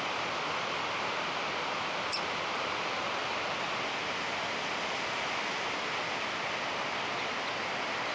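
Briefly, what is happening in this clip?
Steady rushing of fast-flowing water, even and unbroken throughout.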